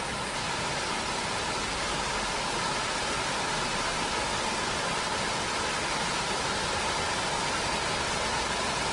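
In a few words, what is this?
waterfall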